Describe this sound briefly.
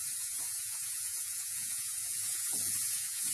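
Diced carrot, beans, cabbage and capsicum sizzling in hot oil in a nonstick kadai, sautéing.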